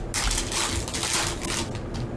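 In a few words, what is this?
card pack wrapper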